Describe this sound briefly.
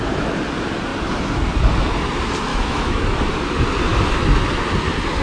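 Wind buffeting the microphone outdoors.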